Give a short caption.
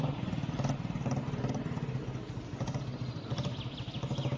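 Outdoor ambience of birds chirping over the steady hum of a motor engine.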